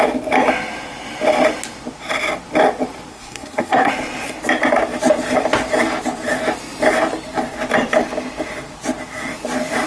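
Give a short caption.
A small brass air-rifle valve fitting being handled and screwed by hand into its metal air cylinder.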